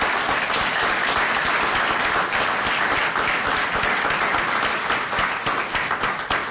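Audience applauding: many hands clapping densely and steadily, starting at once and dying away right at the end.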